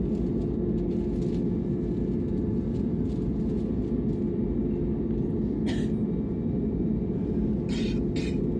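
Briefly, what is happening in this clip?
Steady low rumble with a constant hum inside an airliner cabin, while the wing is de-iced.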